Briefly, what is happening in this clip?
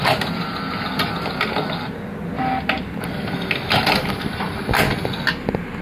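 Pioneer PD-F25A CD changer mechanism running: a small motor whirring with a series of plastic clicks and clacks as the changer moves a disc.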